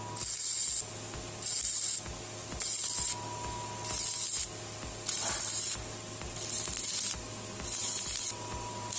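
Electric welding arc on thin steel square tube, hissing in regular pulses a little under once a second.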